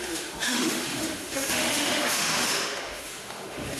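Boxing gloves striking focus mitts during pad work: a couple of sharp smacks, the loudest about halfway through, each followed by a hissing sound.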